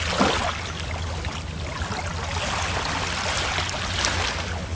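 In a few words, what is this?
ocean waves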